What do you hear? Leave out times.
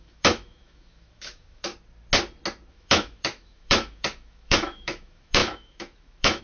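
Hammer blows on a steel tool held against sheet steel clamped in a bench vise.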